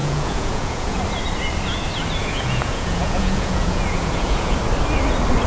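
Outdoor park ambience: a steady low rumble and hiss with faint, scattered bird chirps.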